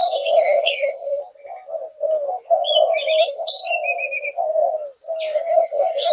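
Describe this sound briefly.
Spotted doves cooing, several overlapping so the low coos run on almost without a break. Short high chirps and trills from other small birds come in now and then.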